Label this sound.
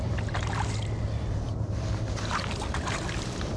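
fish splashing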